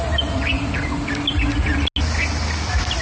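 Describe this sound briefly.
Birds chirping in short, scattered calls over a low, irregular rumble.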